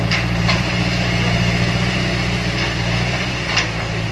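Truck engine idling steadily, a low even hum, with a few light clicks over it.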